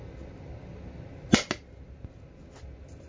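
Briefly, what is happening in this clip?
Flint knapping with an antler punch.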